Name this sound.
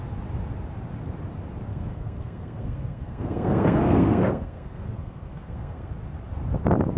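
wind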